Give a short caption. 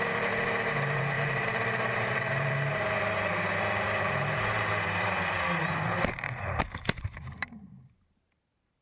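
GAUI QuadX quadcopter's electric motors and propellers running steadily, heard from its onboard camera, with several whining tones that waver as it flies.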